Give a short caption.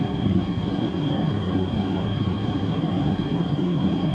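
Cabin noise of a 2010 Gillig BRT transit bus cruising steadily at highway speed: its Cummins ISL9 inline-six diesel and Voith D864.5 automatic transmission give a constant drone under tyre and road noise, with a steady high whine above it.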